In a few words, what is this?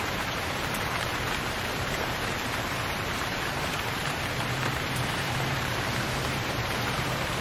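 rain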